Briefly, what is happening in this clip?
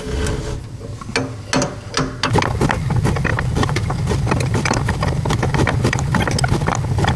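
Spanner wrench clicking and scraping against the notched spring-preload nut on the center track shock of a 2015 Polaris Pro-RMK snowmobile, as the nut is turned up the threads to tighten the spring. The metal clicks are irregular.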